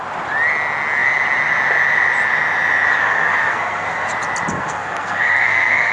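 Fowler's toads calling: long, steady trilled calls, each starting with a quick upward slide. Two overlap from about half a second in for around three seconds, and a third begins about two-thirds of the way through.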